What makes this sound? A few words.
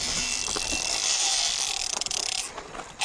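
fishing reel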